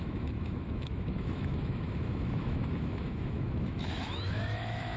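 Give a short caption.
Heavy wind rush and buffeting on the onboard camera as the foam-board RC plane glides with its motor throttled back.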